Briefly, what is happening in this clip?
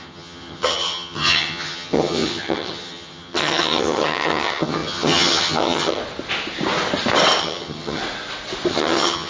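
Irregular metallic clanks and knocks from a barbell, bumper plates and a steel rack: plates being loaded onto the bar's sleeves and the bar knocking on the rack during push-press sets.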